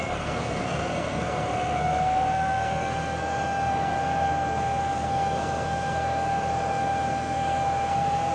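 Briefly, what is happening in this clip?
Tractor-mounted air-blast mist sprayer running at work.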